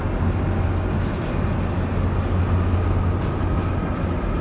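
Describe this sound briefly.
Steady low engine drone from a large diesel-powered ship moving through the harbour, with a constant low hum over a wash of wind and water noise.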